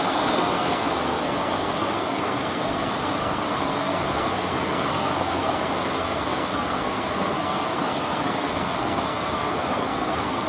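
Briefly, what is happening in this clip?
Ocean surf breaking on a beach: a steady noise of waves.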